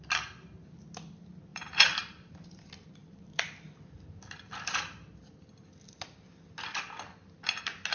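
Pieces of crisp sesame brittle (til chikki) clicking and scraping against ceramic plates as they are picked up and set down: about seven short, sharp clatters a second or so apart.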